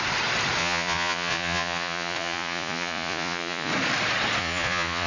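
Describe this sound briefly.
5-inch gauge live-steam model of an LMS Duchess class locomotive running on a raised track with the driver on a riding car.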